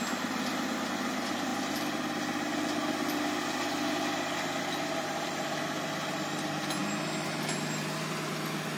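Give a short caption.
A motor vehicle's engine running steadily.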